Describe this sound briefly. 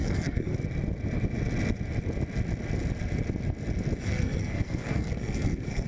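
Suzuki GSF600 Bandit's inline-four engine running steadily while the bike is ridden at road speed, with wind rushing over the microphone.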